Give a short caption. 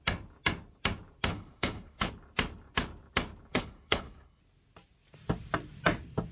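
Hammer blows on wood.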